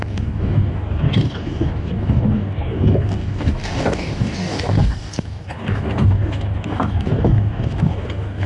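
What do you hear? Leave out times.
Water splashing and slapping at the side of a small fishing boat as a hooked fish thrashes at the surface and is netted. Repeated short knocks and clatter sound on the boat, with wind on the microphone over a steady low hum.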